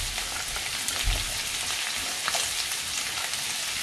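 Sliced onions sizzling steadily in hot sesame oil in a wok as carrot pieces are tipped in from a plate, with a couple of dull low bumps near the start and about a second in.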